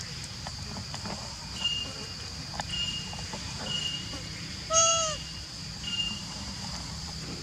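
A baby macaque gives one short, clear coo about five seconds in; it is the loudest sound here. Behind it are a steady high insect drone and a short high peep repeated several times.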